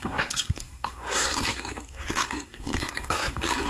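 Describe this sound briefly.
Close-miked eating: irregular chewing and crunching of spicy hot pot and coriander kimchi, with sips of broth taken from a wooden spoon.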